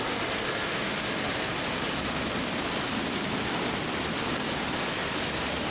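Fountain of the Naiads' jets splashing into its basin: a steady, even rush of falling water.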